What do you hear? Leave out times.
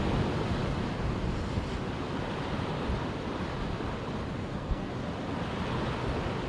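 Sea waves breaking and washing over shoreline rocks in a steady surf, with wind buffeting the microphone.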